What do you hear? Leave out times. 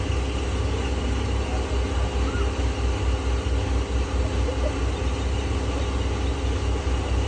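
Boat motor running at idle with a steady low drone.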